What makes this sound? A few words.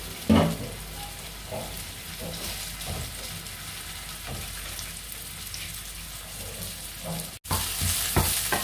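frying food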